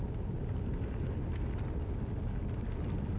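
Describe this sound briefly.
Wind buffeting a bike-mounted camera's microphone as a gravel bike rolls down a loose gravel trail: a loud, steady, deep rumble with faint ticks and rattles from the tyres on the stones.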